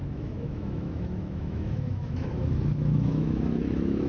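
A small motor-vehicle engine, most likely a motorcycle, running with a low steady hum that grows louder about two and a half seconds in.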